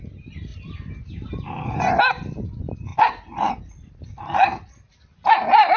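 A young dog barking at its own reflection in a mirror: a string of about five high-pitched barks starting about one and a half seconds in, the last one drawn out and wavering.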